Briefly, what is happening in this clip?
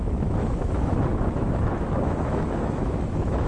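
Heavy wind buffeting the microphone over the steady noise of a vehicle moving along the road.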